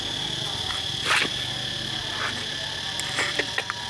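Steady high-pitched buzz of an insect chorus, with a few short clicks and a brief rustle about one and a half seconds in.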